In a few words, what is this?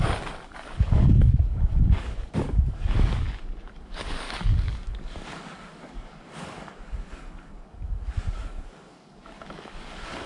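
footsteps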